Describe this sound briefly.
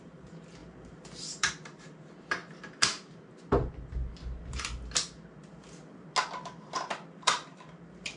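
Irregular clicks and clacks of camera gear being handled, as a camera is clipped on and off YC Onion Q1 quick-release mounts.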